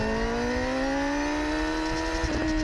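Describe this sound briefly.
Kawasaki ZX-10R's inline-four engine and exhaust, heard right beside the silencer.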